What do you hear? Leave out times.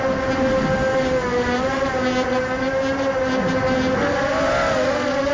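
ZMR250 racing quadcopter's brushless motors and 5-inch KingKong 5040 props whining at a steady high pitch, heard from the onboard camera with a rush of wind.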